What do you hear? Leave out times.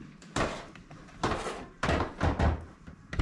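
Irregular knocks and clatters from handling a large stainless steel cooking pot and its lid.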